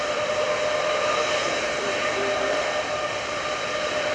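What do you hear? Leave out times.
C-5B Galaxy's General Electric TF39 turbofan engines running at idle on the ramp: a steady rushing with a constant whine on top.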